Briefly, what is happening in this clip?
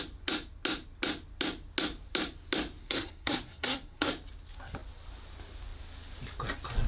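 Hammer tapping a hand chisel into a copper grater plate, each blow raising one tooth of a handmade grater.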